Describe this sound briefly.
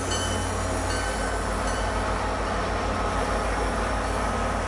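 MBTA commuter rail train passing close by at speed, its diesel locomotive's deep engine rumble building as it comes and the coaches running past.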